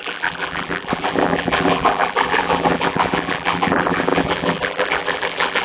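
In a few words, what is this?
steam locomotive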